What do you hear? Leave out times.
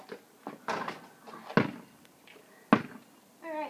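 A basketball bouncing, about ten sharp, separate bounces at uneven intervals.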